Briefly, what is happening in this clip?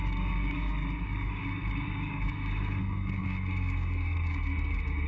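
Caterham Roadsport 175's four-cylinder engine pulling the open car along a winding road, its note rising and falling with the throttle. Heard from the open cockpit, with steady road and wind rush over it.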